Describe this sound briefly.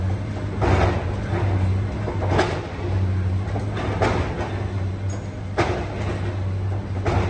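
Komatsu hydraulic excavator's diesel engine running steadily under load.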